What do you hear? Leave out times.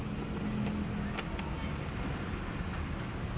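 Steady low rumble of road traffic and a nearby vehicle engine.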